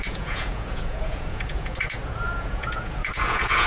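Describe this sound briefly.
A lighter clicked a few times.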